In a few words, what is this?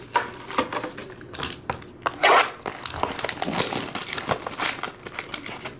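plastic wrap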